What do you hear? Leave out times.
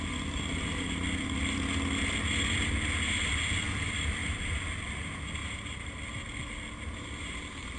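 Motorcycle engine running steadily at road speed, heard from an onboard camera with wind noise over the microphone.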